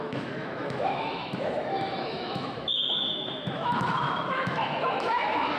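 Referee's whistle blown once, a single steady shrill blast about halfway through lasting under a second, over background crowd chatter. A few sharp knocks of a volleyball bouncing on the gym floor.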